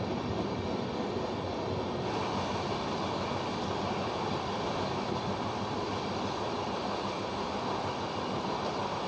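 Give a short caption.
Capital Express passenger train running along the track, with the steady rumble and clatter of its wheels on the rails.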